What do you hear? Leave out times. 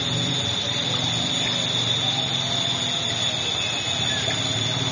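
Forest insects droning at a steady high pitch.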